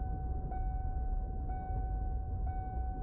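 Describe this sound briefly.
A short harsh burst of noise.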